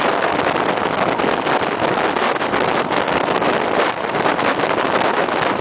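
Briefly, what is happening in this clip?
Steady rush of wind buffeting the microphone, mixed with the running noise of a moving ALn668 diesel railcar, heard from its open window.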